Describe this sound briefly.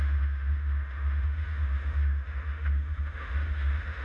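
Water rushing and hissing along the hull of a Dart catamaran sailing at speed, under heavy wind rumble on the microphone.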